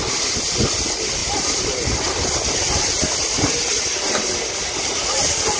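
AD60-class Beyer-Garratt steam locomotive 6029 rolling slowly into a station platform, steam hissing steadily over the low rumble of the train and scattered knocks from its running gear.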